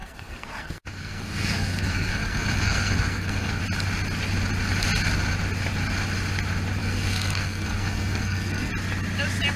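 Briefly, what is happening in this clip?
Motorboat engine running steadily under way with wind and water noise, in three edited stretches, each at a slightly different engine pitch.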